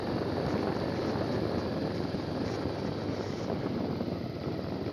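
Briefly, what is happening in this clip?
Motorcycle engine running steadily while being ridden up a dirt road, with wind rushing over the microphone.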